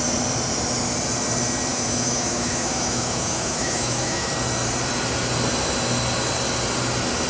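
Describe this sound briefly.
Wasino G07-F CNC gang-tool chucker running under power: a steady machine hum and an even high hiss.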